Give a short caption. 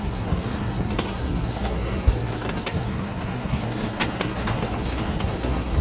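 Steady rain falling, with scattered sharp drips tapping close by.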